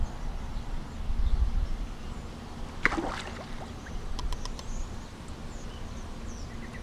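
A hooked fish splashing at the surface of the lake about three seconds in, while it is played on a bent rod. A low wind rumble on the microphone comes before the splash, and a few sharp clicks follow it.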